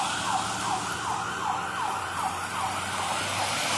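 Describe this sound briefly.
Fire engine siren in a fast yelp.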